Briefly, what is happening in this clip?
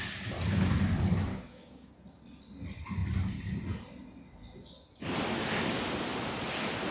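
Water spraying onto a car windshield, heard from inside the car.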